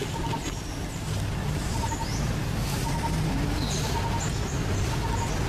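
Outdoor ambience with birds calling: short high chirps come every second or so, and a faint call of three quick pulses repeats about once a second.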